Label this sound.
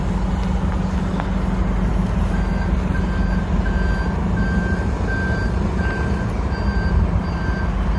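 reversing alarm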